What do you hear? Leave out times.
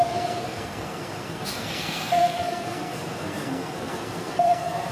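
Radar beeps.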